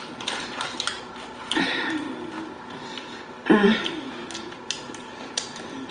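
A person chewing food close to the microphone: wet mouth clicks and lip smacks, with two louder smacking sounds about two seconds in and just before four seconds, the second as fingers are licked.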